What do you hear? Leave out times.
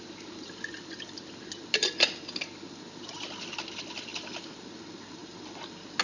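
Water poured into a near-empty glass sauce jar and swirled to rinse it, with several sharp clinks of the jar and a metal spoon against the metal pan. Under it runs the steady bubbling of noodles boiling in a lidded pot on the gas stove.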